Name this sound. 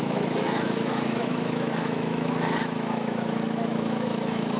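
dirt bike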